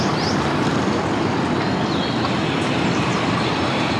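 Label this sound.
ambient noise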